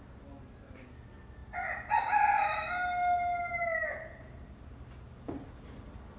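A rooster crowing once, a call of about two and a half seconds that drops in pitch at the end.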